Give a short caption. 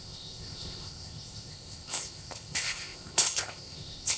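Crickets chirping in a steady, high, continuous trill.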